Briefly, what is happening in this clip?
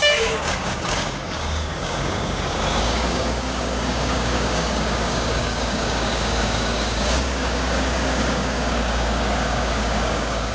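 Caterpillar 3406 inline-six turbo diesel of a heavy dump truck running steadily.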